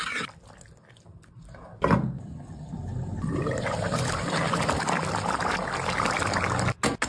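Mutton curry bubbling and sizzling in a steel pan, a steady hiss lasting several seconds after a sharp knock about two seconds in. Near the end come several wet plops as spoonfuls of thick curry are dropped onto a plate.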